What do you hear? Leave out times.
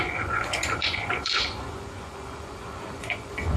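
Balls clacking and rattling in a wooden cat track toy as a cat bats at them.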